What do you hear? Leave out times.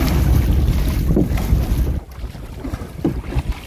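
Wind buffeting the microphone on a dragon boat under way, with a few short sharp sounds from the crew's paddling.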